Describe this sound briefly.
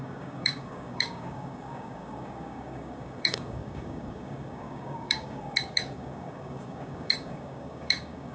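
GQ Geiger counter clicking at random, irregular intervals, about eleven short, high clicks, a few in quick pairs or triplets. Each click is one count of radiation detected from a uranium-238 metal sample held under mineral oil, which lets through gamma only.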